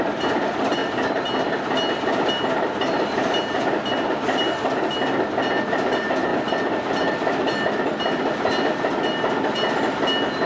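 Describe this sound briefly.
Railway diesel engine idling steadily, with a steady high tone over the engine noise.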